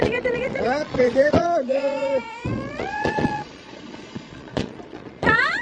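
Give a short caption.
Diwali firecrackers going off.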